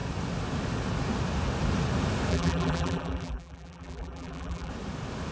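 Steady rushing of falling water from a waterfall. It swells, dips sharply about three and a half seconds in, then builds back up.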